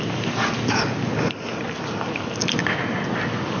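Soft rustling and handling noise picked up by a handheld microphone while it is being moved, with a few faint clicks about two-thirds of the way through.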